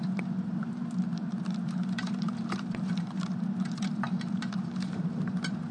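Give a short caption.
Rain pattering, with many irregular sharp ticks of drops striking close by, over a steady low hum.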